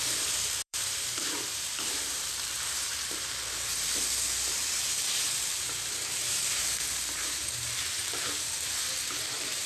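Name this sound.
frying food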